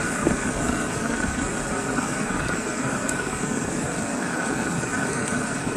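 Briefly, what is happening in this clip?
Marinated chicken pieces sizzling steadily in hot oil in a pan as they are lightly browned, with a few sharp clicks of metal tongs against the pan.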